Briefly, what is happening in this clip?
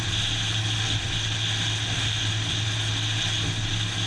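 Steady drone of a vehicle driving at highway speed.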